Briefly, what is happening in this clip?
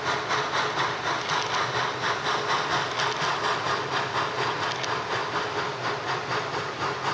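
Narrow-gauge steam locomotive working with a fast, even exhaust beat and hissing steam, growing steadily louder.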